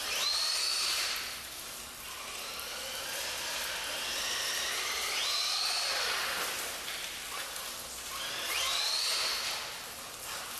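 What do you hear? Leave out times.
Brushless electric motor of a WLtoys L212 Pro RC truck on a 2S LiPo, revving in repeated bursts. It gives a high whine that climbs sharply in pitch and drops away again, about five hard accelerations, with steadier whining between them.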